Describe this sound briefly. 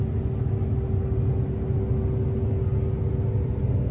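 New Holland combine running steadily under load while harvesting wheat, heard from inside the cab: a continuous low drone with a faint steady whine over it.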